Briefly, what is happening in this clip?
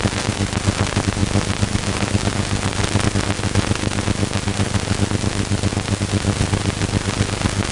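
Steady hiss and low hum of an old film soundtrack, with scattered faint crackles and clicks.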